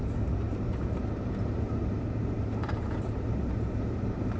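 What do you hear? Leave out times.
Heavy-equipment diesel engine running steadily at a constant pitch, with scattered light clicks and knocks over it.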